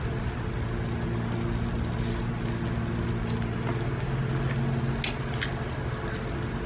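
A person chewing a mouthful of lobster roll, with a few soft mouth clicks about four and a half seconds in. Under it runs a steady low hum that stops near the end.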